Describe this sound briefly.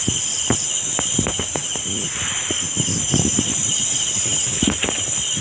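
Night insects trilling in a steady, high-pitched chorus.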